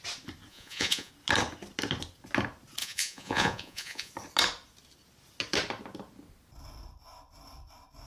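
Plastic spring clamps being opened and set down on a wooden board, a run of sharp, irregular clacks. Near the end, a coping saw cuts into a glued wooden sheath blank held in a vise, a rasping in quick, even strokes.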